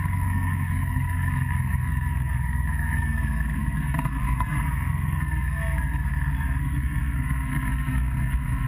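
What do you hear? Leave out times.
Steady running noise of a moving road vehicle: a continuous low rumble with a held engine hum.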